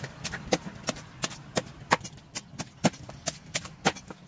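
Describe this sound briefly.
Machete chopping the husk of a young green coconut against a wooden block.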